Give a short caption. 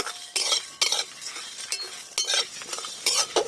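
Flat metal spatula scraping and knocking in an aluminium kadai, stirring whole spices (coriander, cumin, fennel seeds, dried red chillies) as they dry-roast for a spice mix.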